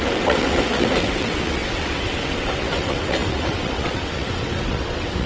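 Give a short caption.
Passenger coaches of a departing train rolling away over the track: a steady rumble of wheels on rails with a few clicks, slowly fading as the train draws away.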